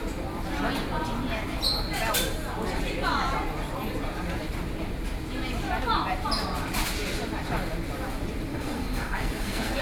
五角場, Shanghai - Fast food（KFC）
sitting in the Fast food(KFC), The crowd, Binaural recording, Zoom H6+ Soundman OKM II
Yangpu, Shanghai, China